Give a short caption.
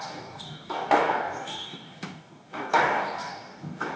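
Squash rally.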